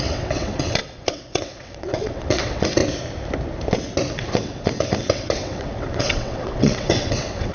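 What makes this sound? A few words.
gunshots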